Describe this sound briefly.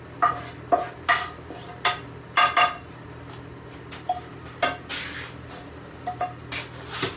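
Frying pan and cooking utensil clinking, knocking and scraping as food is scraped out of the pan onto a plate. Many separate knocks, some ringing briefly.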